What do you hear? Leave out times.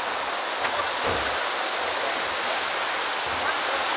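Surf and churned water hissing around a boat's bow as it pushes out through small breaking waves.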